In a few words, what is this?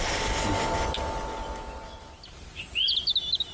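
bird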